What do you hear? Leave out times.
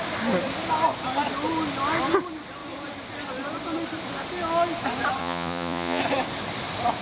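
Steady rush of water with several voices talking and calling over it at once.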